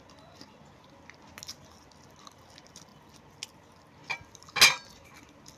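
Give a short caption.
A person biting and chewing a hard white lump close to the microphone: scattered sharp crunches and mouth clicks.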